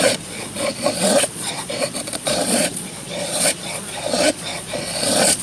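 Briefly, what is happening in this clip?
O1 tool-steel bushcraft knife shaving curls down a wooden stick to make a feather stick.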